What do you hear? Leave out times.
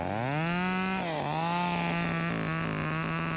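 Two-stroke chainsaw revved up and down repeatedly, held at speed between revs while cutting into the limb.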